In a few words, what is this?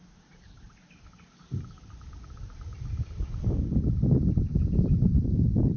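rumble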